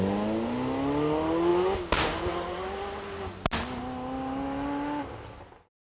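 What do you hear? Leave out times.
Zenvo TSR-S's twin-supercharged V8 launching from a standstill: a steady low note.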